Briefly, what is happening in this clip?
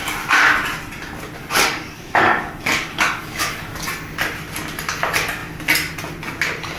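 Aluminium kitchen foil crinkling and rustling as it is pulled off the roll and folded by hand, with a run of sharp crackles.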